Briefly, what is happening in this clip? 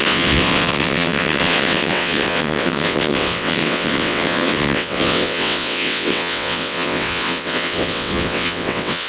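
Steady crunching and scraping of travel over crusty snow, dense with small crackles, with wind rumbling on the microphone.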